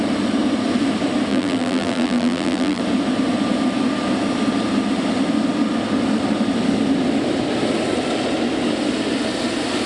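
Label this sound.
jet engine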